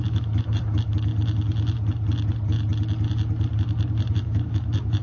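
Boat's Gator-Tail mud motor running steadily at idle, a loud even low hum with a fast fine rattle over it.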